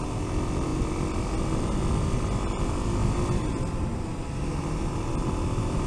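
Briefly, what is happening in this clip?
Kawasaki KLX250S single-cylinder four-stroke engine at a low steady pulse.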